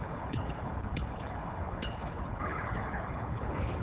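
Three short sharp clicks, the first about half a second in and the last about two seconds in, over a low steady background rumble.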